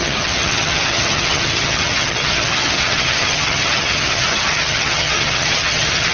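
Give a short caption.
Small waterfall splashing down a rock face into a shallow pool.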